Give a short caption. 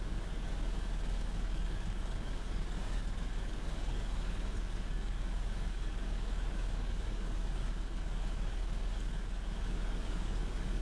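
Helicopter in flight heard from inside the cabin: a loud, steady engine and rotor rumble with a few steady whining tones above it.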